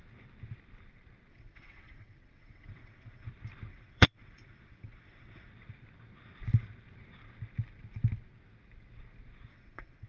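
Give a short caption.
Mountain bike ridden fast down a dirt singletrack: a steady rumble of tyres on dirt and wind on the microphone, with irregular low thumps over bumps and about five sharp clicks from the bike along the way.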